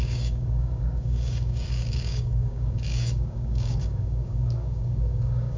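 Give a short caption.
Merkur 34G double-edge safety razor with a Wilkinson Sword blade scraping through lathered stubble on the jaw in many short, quick strokes, a cross-grain pass. A steady low hum runs underneath.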